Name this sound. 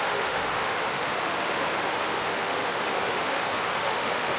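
stream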